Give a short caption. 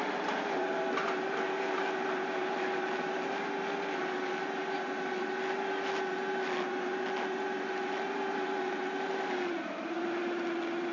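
Honda ST1100 touring motorcycle's V4 engine running at low speed in slow traffic, heard from a camera on the bike: a steady hum whose pitch dips briefly a few times.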